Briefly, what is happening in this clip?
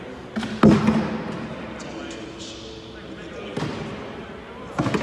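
Cornhole bags landing on the wooden boards with a series of separate thuds.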